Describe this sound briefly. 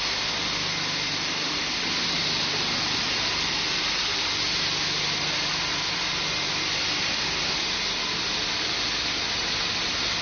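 Red bench motor running steadily.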